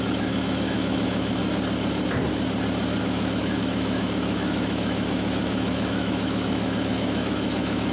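Volvo S60's inline five-cylinder engine idling steadily, heard at the exhaust, with one short sharp louder sound about two seconds in.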